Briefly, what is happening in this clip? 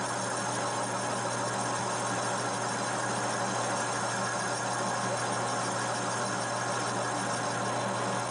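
Metal lathe boring out a turbocharger compressor housing.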